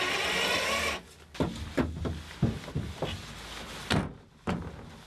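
A handheld power driver runs for about a second and stops abruptly. Then come a string of sharp wooden knocks and clicks as a cabinet door is pushed against its newly fitted catch and swung to test it.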